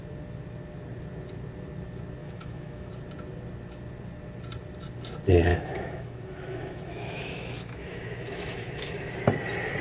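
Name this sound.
soldering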